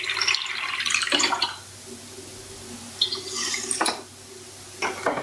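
Water poured from a small cup onto a heap of granulated sugar in a nonstick frying pan, splashing for the first two seconds and again briefly later. Two sharp knocks come near the end.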